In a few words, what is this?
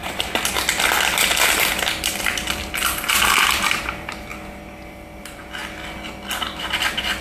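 plastic wrapper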